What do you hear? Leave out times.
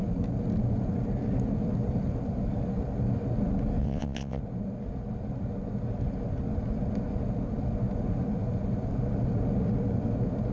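Steady low rumble of wind and road noise while descending a mountain road at speed.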